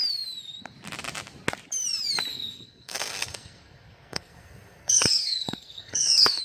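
A Pyro Demon 144-shot color pearl fireworks cake firing shot after shot. Each launch is a sharp pop. Four of the shots carry a high whistle that falls in pitch, and there are hissing bursts in between.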